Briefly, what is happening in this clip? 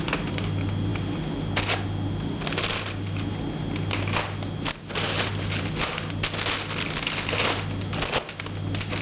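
Clear plastic packaging crinkling and rustling as it is handled, a dense crackle of many small clicks.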